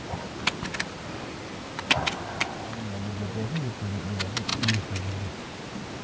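Crisp, faint clicks of a khukuri knife slicing through a white radish held in the hand, coming in small clusters of quick cuts.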